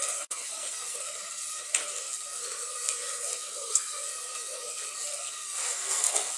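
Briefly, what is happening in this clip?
Chicken masala simmering in a pot on the stove: a faint steady sizzling hiss with a few light ticks as dry roasted vermicelli is dropped in.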